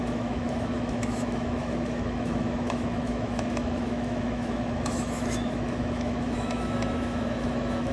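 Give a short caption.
Steady hum of a running appliance.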